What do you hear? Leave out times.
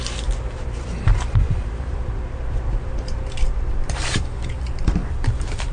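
Trading-card packaging handled and torn open in scattered bursts of tearing and crinkling.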